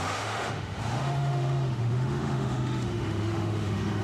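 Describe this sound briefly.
A lifted Chevrolet Blazer mud truck's engine revving hard under race throttle, its pitch climbing and falling back again and again.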